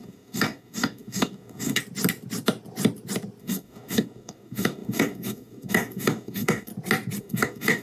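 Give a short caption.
Chef's knife making rapid thin cuts through a cucumber on a bamboo cutting board, the blade stopping on chopsticks laid either side.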